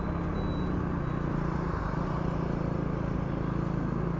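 Motorcycle engine running steadily while riding at a constant speed, under a continuous rush of wind and road noise.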